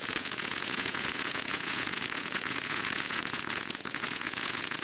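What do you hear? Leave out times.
A long string of firecrackers going off in a rapid, continuous crackle of bangs.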